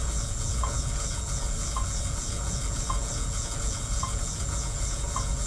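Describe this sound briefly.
Monark pendulum cycle ergometer being pedalled against its friction belt at 0.5 kp: a steady whirring hiss from the flywheel.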